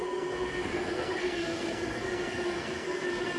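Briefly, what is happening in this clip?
Avanti West Coast Class 390 Pendolino electric train passing through the station at speed.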